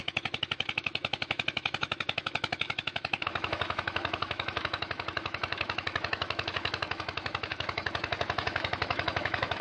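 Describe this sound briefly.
25 HP Petter diesel engine driving a tubewell pump, running steadily with a fast, even chugging beat.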